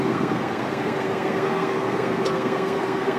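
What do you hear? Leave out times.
Steady machine hum of projection-room equipment, holding a few steady tones, with occasional light clicks as 35mm film is threaded by hand through a projector's sprockets and gate.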